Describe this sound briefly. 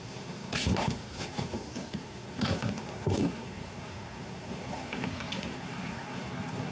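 Pliers and a flat metal tool working a stainless steel tie tight around exhaust wrap on an EGR valve tube: scattered sharp metal clicks and clacks.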